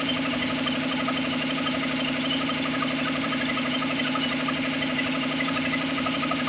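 5 hp electric air compressor running steadily, a steady hum with a fast, even pulsing from its piston pump.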